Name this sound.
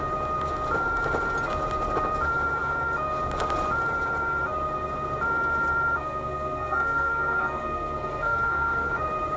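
siren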